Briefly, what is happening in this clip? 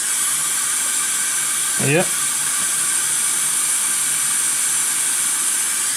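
Hot-air rework gun blowing a steady hiss of air as it melts a hot glue stick over a laptop battery connector.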